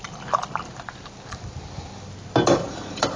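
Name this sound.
sipping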